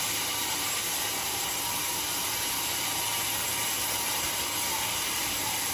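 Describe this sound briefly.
Sawmill band saw cutting lengthwise through a large teak log: a steady, noisy whir of blade, wood and machinery.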